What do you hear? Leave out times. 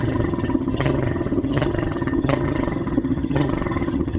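Pit bike's tuned 110cc Honda-type four-stroke engine with a gutted 125 exhaust.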